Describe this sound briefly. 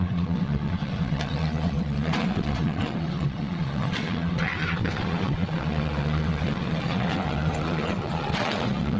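Diesel engines of a Hitachi hydraulic excavator and a dump truck running steadily while the truck is loaded, with repeated knocks and clatters of soil and rocks dropping into the truck's steel bed.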